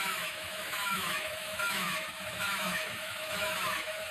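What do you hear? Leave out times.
Handheld angle grinder with a red sanding disc running along the edge of a laminated plywood door, grinding off and finishing the laminate edge.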